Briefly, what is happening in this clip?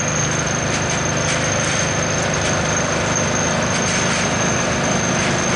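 Heavy-haul MAN truck's diesel engine running steadily at low revs.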